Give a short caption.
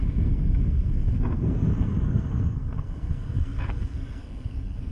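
Wind buffeting the action camera's microphone as a Cannondale F-Si hardtail mountain bike rides fast down a dirt singletrack, with scattered clicks and knocks from the bike over bumps.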